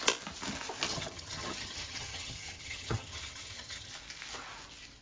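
Clear plastic wrap being torn off a small cardboard box and crumpled by hand: irregular crinkling and crackling, with one soft knock about three seconds in.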